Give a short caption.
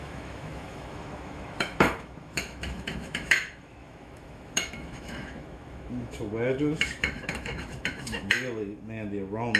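Kitchen knife cutting limes on a china plate.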